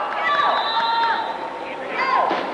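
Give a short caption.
Wheelchair rugby play in an echoing gymnasium: players' voices and shouts, with two high, held squeals.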